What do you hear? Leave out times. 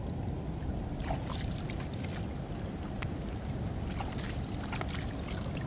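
Steady rain falling on the river shallows and the bank, with a constant patter and many small drop ticks and splashes.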